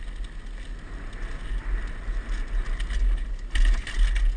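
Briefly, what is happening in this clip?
Wind buffeting the microphone of a helmet-mounted GoPro with a steady low rumble, over the rattle of a Giant Glory downhill mountain bike's tyres and frame riding a rocky dirt trail, with occasional sharp knocks as it hits rocks and bumps.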